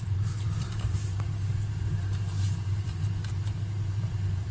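A few faint computer-keyboard keystrokes as a password is typed, scattered over a steady low hum.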